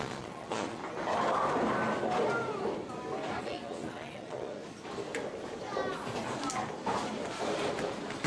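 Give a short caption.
Busy bowling alley: voices of children and adults chattering, with a few sharp knocks of bowling balls and pins.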